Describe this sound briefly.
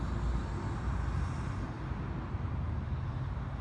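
Outdoor background noise: a steady low rumble of road traffic.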